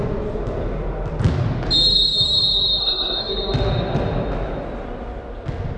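A couple of ball hits echoing in a sports hall, then a long, high referee's whistle blast about one and a half seconds in, the loudest sound, trailing off over the next two seconds. Players' voices are heard underneath.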